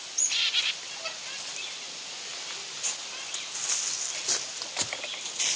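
Footsteps crunching through dry leaf litter on a forest floor, coming closer and loudest near the end as the walker passes close by.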